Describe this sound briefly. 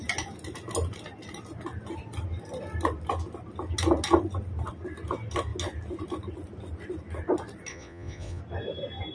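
Metal wire whisk knocking and scraping against a glass bowl while mixing a thick, wet yogurt marinade: faint irregular clicks and taps.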